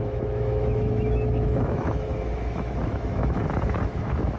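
Diesel engine of a single-drum road roller running steadily as the machine drives, with a steady tone in its hum that fades about two seconds in.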